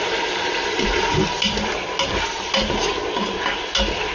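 Lamb pieces, onions and a garlic-ginger cube sizzling in hot oil in an aluminium pot. From about one and a half seconds in, a plastic spatula knocks sharply against the pot about four times as the pieces are stirred.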